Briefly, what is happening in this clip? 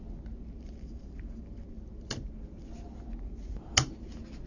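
Small clicks and light handling noise as a spring and the trigger switch are fitted into the plastic housing of an AEG FSPE 60 jigsaw.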